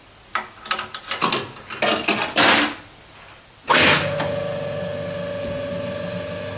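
Selection buttons of a 1963 Cameca Scopitone video jukebox pressed in a run of mechanical clicks and clacks. About four seconds in comes one loud clunk, followed by a steady machine hum.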